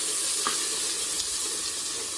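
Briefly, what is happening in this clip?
Onion, ginger-garlic paste and chilli powder sizzling in hot oil and ghee in a pot, stirred with a wooden spoon.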